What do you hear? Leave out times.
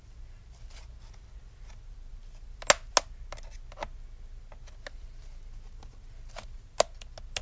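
Retaining clips of an HP x360 14m laptop's bottom cover snapping loose as a metal pry tool works around the seam: sharp clicks at uneven intervals, a few much louder than the rest, over a steady low hum.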